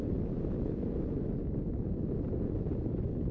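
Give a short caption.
Airflow buffeting the microphone of a hang glider's wing-mounted camera in flight: a steady, loud, low wind rumble.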